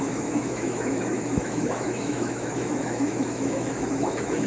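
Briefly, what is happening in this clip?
Steady aquarium filtration noise: water bubbling and fizzing in the tanks over a low, even electrical hum from the equipment.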